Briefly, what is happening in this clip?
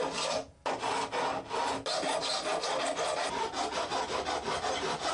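A flat file rasping along the edge of a guitar neck, filing the metal fret ends flush with the fretboard edge and giving them a slight bevel.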